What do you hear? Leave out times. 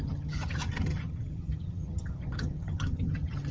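A person chewing a mouthful of breaded fried chicken sandwich with her mouth closed, with small scattered mouth clicks.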